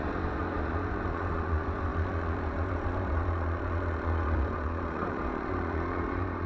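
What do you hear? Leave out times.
A go-kart's small engine runs continuously at speed, its pitch rising and falling gently as the kart works through the corners. It is heard from a camera mounted on the kart, with a steady low rumble underneath.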